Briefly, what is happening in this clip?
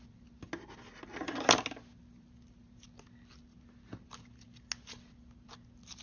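Scissors cutting through a slime-filled rubber balloon.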